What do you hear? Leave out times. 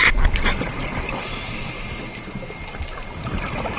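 Scuba regulator breathing underwater.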